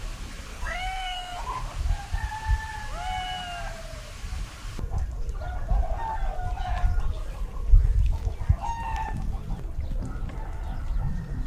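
Repeated short, high animal cries, each rising then falling in pitch, coming in small groups.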